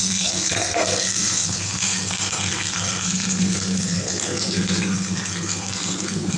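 Egg noodles sizzling in a non-stick frying pan on the stove: a steady hiss.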